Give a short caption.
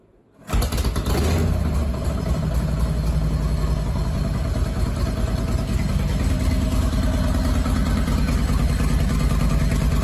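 1955 Harley-Davidson Panhead V-twin engine, with ported heads and an Andrews cam, kick-started on its first start after a fresh build.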